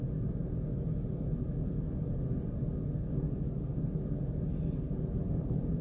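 Steady low rumble of background room noise, with no distinct events.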